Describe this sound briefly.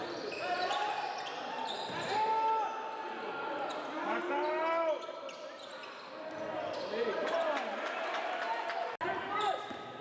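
Basketball game in a gym: a crowd talking and calling out over a basketball bouncing on the hardwood court, with the echo of a large hall.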